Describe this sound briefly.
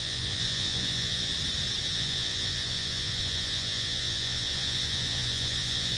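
Steady, high-pitched drone of an insect chorus, unchanging in pitch and level.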